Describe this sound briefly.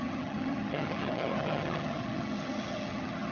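Caterpillar 320D excavator's six-cylinder diesel engine running steadily as the hydraulics work the boom and bucket.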